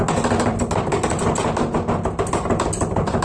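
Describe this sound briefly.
Metal spatulas chopping and scraping an ice cream base on a frozen steel cold plate, in rapid clicking strokes.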